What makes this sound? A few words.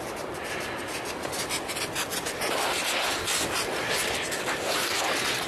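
footsteps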